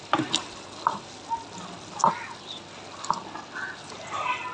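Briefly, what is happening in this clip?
A long-handled ladle knocking and scraping against a clay handi while kachnar buds and peas are stirred into the minced meat: a run of irregular sharp knocks over a low simmering hiss.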